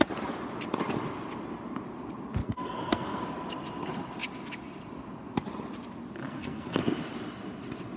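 Tennis rally on an indoor hard court: a string of sharp strikes as rackets hit the ball and it bounces, spaced about a second or so apart, the loudest about two-thirds of half a second in.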